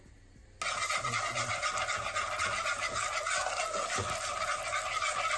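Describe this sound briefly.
Loud sizzling and crackling as liquid hits hot oil and curry powder in a pot.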